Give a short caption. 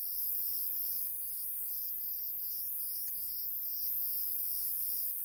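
Crickets chirping in the night.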